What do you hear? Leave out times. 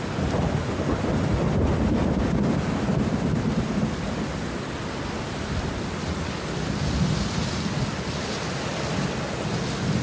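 Thunderstorm: rain falling steadily.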